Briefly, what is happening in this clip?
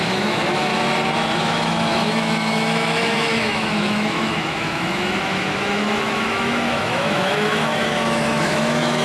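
Several two-stroke chainsaws running at once, their engines rising and falling in pitch as they rev and cut, over a steady low engine hum.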